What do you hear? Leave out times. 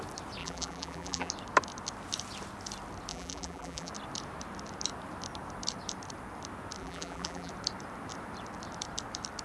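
Fire crackling as a pile of photo albums and books burns, with many small quick crackles.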